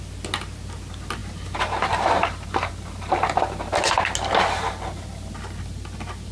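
Hands handling small plastic parts and a plastic packaging tray: a run of light clicks and crinkling, loudest about four seconds in.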